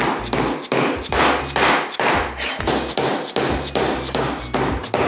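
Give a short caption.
A mallet striking sway-bar bushings to drive them down into their brackets.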